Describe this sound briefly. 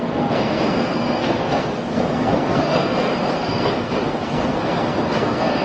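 London Underground Northern line 1995-stock train running.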